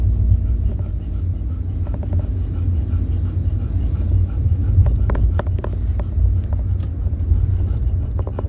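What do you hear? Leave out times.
Steady low rumble of a car driving along a road, engine and road noise, with a few light knocks.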